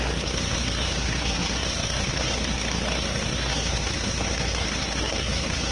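Pressure washer running steadily: a constant motor and pump drone under the hiss of the water spray.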